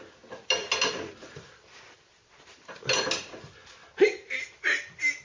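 Socket wrench tightening the nut on a VW T3 radius rod's polyurethane bush: metal clinking and clicking in short strokes, coming several in quick succession near the end.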